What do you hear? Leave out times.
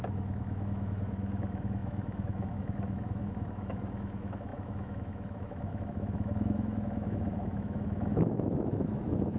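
BMW HP2 Enduro's air/oil-cooled boxer twin running at low, varying revs as the bike picks its way along a rough dirt track, heard close up from a camera on the bike.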